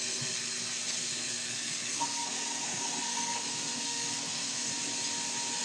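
CNC 6040 router running with its dust-extraction vacuum, a steady hissing whoosh. A short click comes about two seconds in, after which a steady high tone joins.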